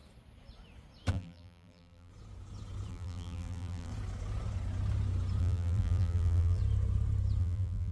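A single sharp knock about a second in, then a classic car's engine rumble that grows steadily louder as it draws near and holds close by.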